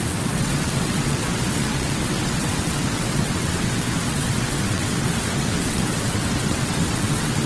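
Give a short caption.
Swift river rapids rushing over rocks in a steady, unbroken wash of water noise.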